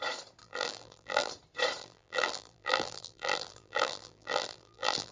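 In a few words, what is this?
wok tossing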